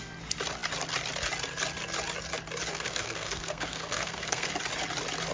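Wire balloon whisk beating eggs and sugar in a glass bowl: fast, continuous clattering of the metal tines against the glass.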